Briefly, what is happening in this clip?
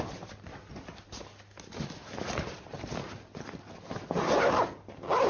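Zipper of a black fabric bag pulled in a series of short strokes as it is packed and closed.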